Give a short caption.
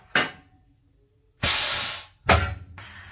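Pneumatic aluminium punching press for Xingfa 93 system door profiles: a string of sharp metal clicks and knocks as the aluminium profile is worked into the die.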